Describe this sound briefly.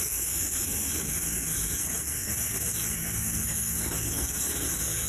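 Shrimp sizzling in a perforated grill wok over hot charcoal: a steady hiss, with a few faint taps and scrapes of a wooden spatula.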